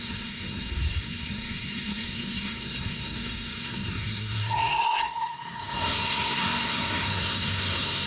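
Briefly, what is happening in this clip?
Steam locomotive standing and hissing steadily, with a few knocks.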